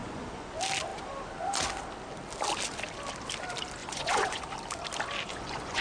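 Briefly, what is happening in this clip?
Several short bird calls with bending pitch, scattered among sharp clicks.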